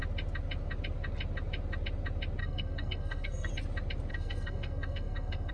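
Truck engine idling, heard from inside the closed cab as a steady low rumble, with a quick even ticking about five times a second over it.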